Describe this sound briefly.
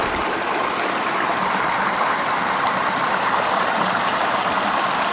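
Small, shallow mountain creek running over stones and leaves, a steady, even rush of water.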